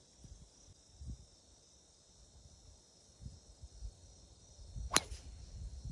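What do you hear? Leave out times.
A golf club striking a golf ball on a full tee swing.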